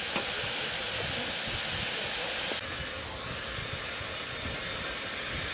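Steam locomotive letting off a steady hiss of steam, which drops abruptly to a quieter hiss about two and a half seconds in.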